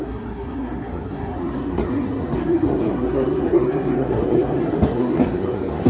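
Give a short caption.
JR West 115-series electric train running past along the station platform.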